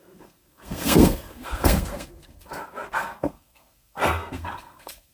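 Knocks and thuds as a cabinet door is worked at and pulled open, the loudest about a second in, followed by smaller knocks and rustling.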